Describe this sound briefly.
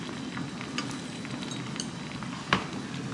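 Crab sticks coated in beaten egg frying in oil in a nonstick pan, with a steady sizzle and a few sharp clicks of utensils.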